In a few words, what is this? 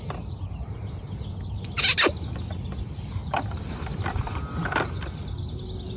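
rifle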